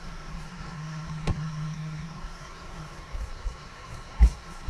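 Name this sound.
laptop fan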